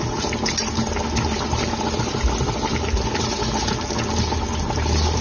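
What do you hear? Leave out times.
Washed rice being tipped and pushed off a steel plate into a pot of mutton and masala: a few short soft rushes of sliding rice.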